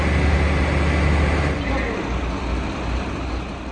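Steady low engine rumble of a fire truck running at the scene, under a haze of street noise, growing gradually quieter in the second half.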